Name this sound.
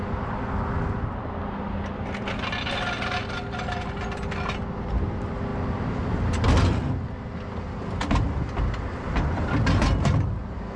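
tow truck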